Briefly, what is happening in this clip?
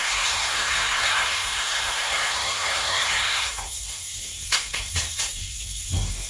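Electric hair clipper buzzing steadily as it cuts a boy's hair, with scattered low bumps from handling.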